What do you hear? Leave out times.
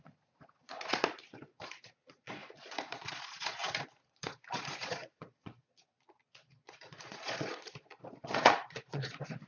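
Hands tearing open a hockey card hobby box and handling the packs inside: irregular rustling, crinkling and tearing of wrapper and cardboard.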